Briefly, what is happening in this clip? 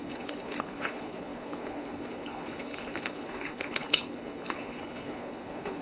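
Close-up eating sounds: chewing, wet mouth clicks and smacks as chicken in green chili sambal and raw vegetables are eaten by hand.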